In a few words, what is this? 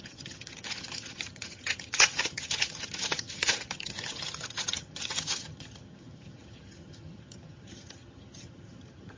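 plastic packaging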